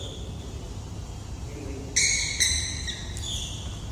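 Sports shoes squeaking on an indoor badminton court floor: a short squeak at the start, a louder one about two seconds in that lasts about a second, and another just after, over a low steady hum.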